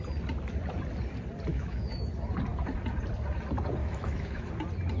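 Water lapping against a fishing boat's hull over a steady low wind rumble, with a few faint small knocks.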